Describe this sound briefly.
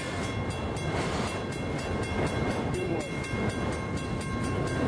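A freight train of autorack cars rolling past close by.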